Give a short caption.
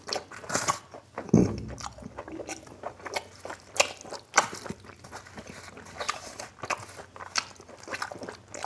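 Close-miked eating sounds: a man chewing and smacking on mouthfuls of mutton curry and rice eaten by hand, with wet sounds of fingers mixing rice into the gravy, as many short irregular clicks.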